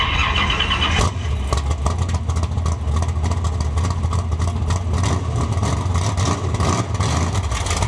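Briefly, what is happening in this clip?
Dirt track race car's engine running loud right by the camera.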